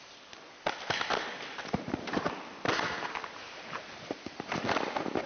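Loud, irregular crackling and popping, starting suddenly about half a second in and jumping louder again about two and a half seconds in.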